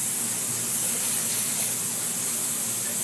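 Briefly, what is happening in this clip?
Pop-up lawn sprinkler head spraying with a steady hiss, with scattered short ticks and splashes as a pug snaps at the jet of water.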